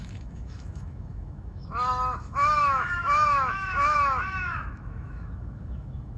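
A crow cawing four times in quick succession, each caw rising and falling in pitch, about one and a half seconds in.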